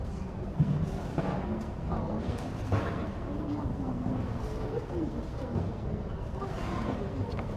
Place de l'Hôtel de ville, Aix-en-Provence - market setup
the flower market is beeing set up
(PCM D50)
Aix-en-Provence, France, 9 January 2014, 08:30